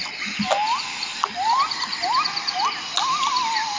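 Wild animal calls: a run of short rising whistled calls, about two a second, turning into a wavering call near the end, over a steady fast-pulsing insect trill. Two sharp clicks stand out, one about one and a half seconds in and one about three seconds in.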